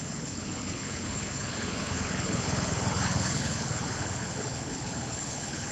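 Steady low engine-like rumble, swelling a little about halfway through, with a faint steady high-pitched tone above it.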